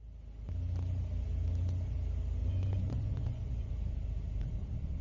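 Floatplane's piston engine and propeller running steadily, with heavy wind rumble on the outside-mounted microphone. It gets louder about half a second in.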